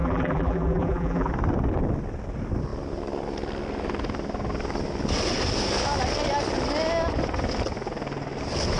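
Snowboard edge scraping and carving on firm snow, with wind buffeting the helmet-mounted action camera's microphone. A steady hum, typical of a helicopter overhead, comes through in the middle.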